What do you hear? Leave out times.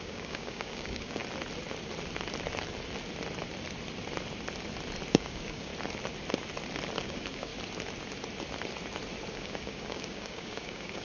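Rain falling steadily on a surface, with single drops ticking sharply here and there.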